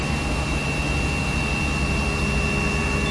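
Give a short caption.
Fire engines running and pumping water: a steady mechanical drone with a thin, high whine held over it.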